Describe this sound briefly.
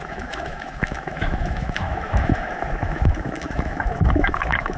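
Water heard through an underwater camera.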